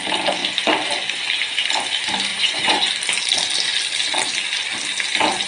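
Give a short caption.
Sliced garlic, green chillies, dried red chillies and curry leaves sizzling in hot oil in a stainless steel pot, with a wooden spatula scraping and tapping against the pot again and again as they are stirred. The steady sizzle is the sauté going on until the garlic browns.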